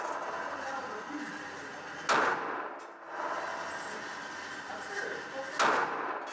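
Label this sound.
pistol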